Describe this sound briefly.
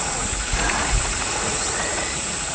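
Insects trilling steadily at a high pitch.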